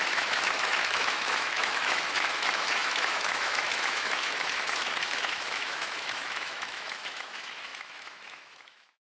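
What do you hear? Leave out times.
Audience applauding steadily in a concert hall.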